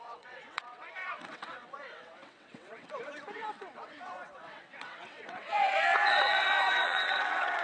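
Spectators' voices and shouting during a football play. Then, about six seconds in, the crowd breaks into loud cheering as the touchdown run is scored.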